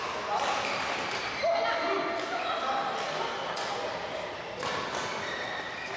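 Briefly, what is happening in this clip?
Badminton rally.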